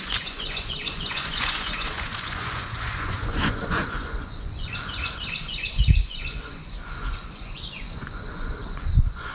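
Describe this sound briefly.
Insects calling: a steady high-pitched drone.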